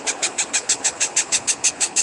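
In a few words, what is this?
parrot chick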